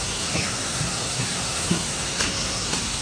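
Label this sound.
outdoor ambience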